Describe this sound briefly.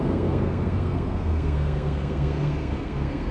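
Steady street traffic noise, a low rumble of passing vehicles.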